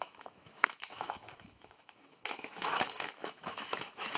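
Plastic and paper packaging crinkling as it is handled, with a sharp snap about a second in. After a short quieter spell, the crinkling grows denser from about halfway through.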